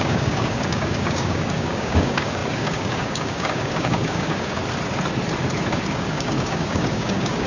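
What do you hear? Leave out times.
Thunderstorm: a steady hiss of rain with rolling thunder in the background.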